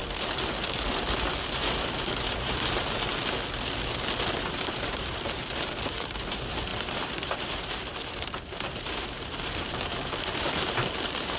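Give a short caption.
Rain pelting a moving car's windshield and roof, heard from inside the cabin: a steady hiss with many small drop impacts over a low road rumble.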